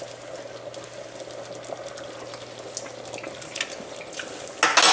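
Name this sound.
cooking pot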